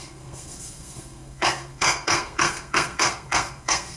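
Writing on a board: about eight sharp taps, starting about one and a half seconds in and coming roughly three a second, as numbers are written out.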